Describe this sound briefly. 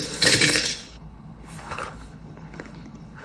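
Aluminium Nespresso coffee capsules tipped from a cardboard box into a glass jar, clattering and clinking against the glass and each other.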